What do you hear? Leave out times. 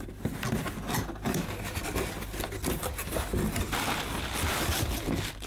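Cardboard packaging being handled and white plastic wrapping crinkling as a wrapped part is lifted out of its box and unwrapped. Irregular rustling with scattered light knocks.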